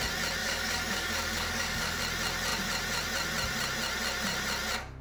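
Mini portable electric sewing machine running steadily at speed, its needle stitching through thick cloth, then stopping suddenly about five seconds in when the foot pedal is released.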